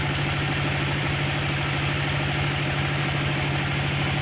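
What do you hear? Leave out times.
Bandsaw mill sawing a teak log lengthwise: a steady mechanical drone from the saw's drive with the hiss of the blade cutting through the wood.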